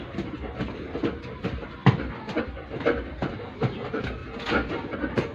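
A dog panting in short breaths, about two or three a second, with faint whimpering, while the two dogs are mating.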